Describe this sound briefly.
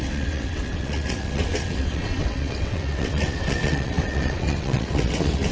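Freight train's cars rolling past: a steady low rumble with the clickety-clack of steel wheels over rail joints, a string of tank cars, covered hoppers, centerbeam flatcars and boxcars.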